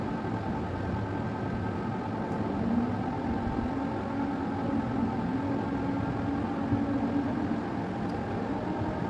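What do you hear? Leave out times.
A steady machine hum with several fixed tones, from a small motor running.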